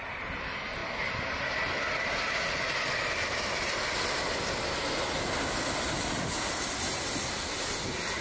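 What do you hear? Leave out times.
Airbus A350 twin-engine jet airliner passing low on final approach with its landing gear down.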